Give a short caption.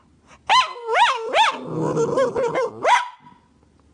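Cavalier King Charles Spaniel vocalizing in long whining calls that waver and swoop up and down in pitch. They come in three bouts.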